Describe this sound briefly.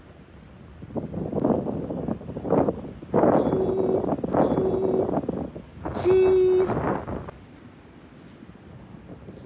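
Wind buffeting the microphone in gusts for most of the stretch.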